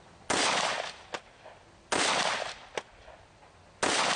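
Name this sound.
pistol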